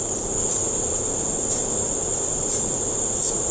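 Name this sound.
paper pages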